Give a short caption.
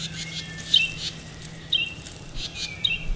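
Birds chirping and calling, with many short notes repeated in quick series throughout. A faint steady low hum sits underneath for much of the time.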